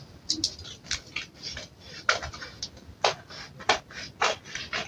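Scissors snipping through a paper pattern sheet, a run of short irregular cuts about two a second.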